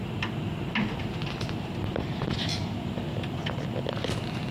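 Hailstones hitting the window in irregular sharp clicks and knocks over a steady hiss of heavy rain, the hardest hits about a second in, twice in the middle and once near the end.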